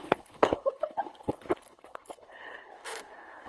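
A few sharp knocks and clicks on a hardwood floor, two loud ones in the first second then smaller ones, as a dog scrambles after and bumps a giant tennis-ball toy; then quieter.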